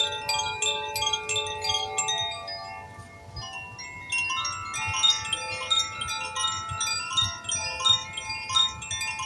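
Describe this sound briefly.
Chimes ringing in a sound-healing session: many bright, overlapping tinkling notes struck in quick succession.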